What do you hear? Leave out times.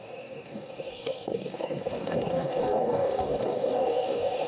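Scuba diver breathing through a regulator underwater.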